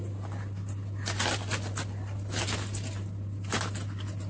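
Plastic toy-egg capsules and their plastic wrappers being handled. There are a few short clicks and rustles, about a second in, past two and a half seconds, and near the end, over a steady low hum.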